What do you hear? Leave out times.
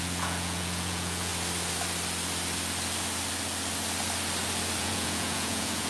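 PDQ LaserWash 4000 touchless car wash blasting high-pressure water jets from its arm onto a vehicle: a steady hiss of spray over a steady low hum.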